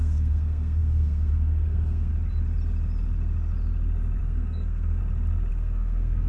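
A boat's engine running steadily with a low, even hum as the fishing boat motors along.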